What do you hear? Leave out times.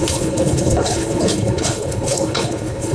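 Kitchen range-hood exhaust fan running with a steady whoosh and hum, over which a couple of sharp knocks sound.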